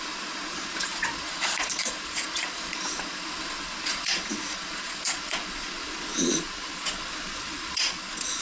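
Kitchen knife slicing a cucumber on a plate, the blade clicking sharply against the plate every second or two, at irregular intervals.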